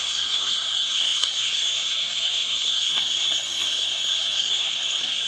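Fan pump running, water gushing from its outlet and churning into a field drainage channel. A steady high-pitched chirring runs over the water noise, with a few faint clicks.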